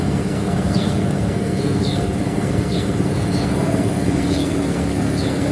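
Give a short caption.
Forklift diesel engine idling steadily.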